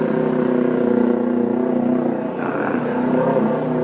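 A steady engine drone: a low hum with several held tones.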